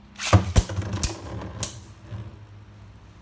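A Beyblade Burst top is launched into a plastic stadium where another top is already spinning. About half a second in comes a burst of launch noise with four sharp clacks over about a second and a half as the tops hit each other and the bowl, then both settle into a faint spin.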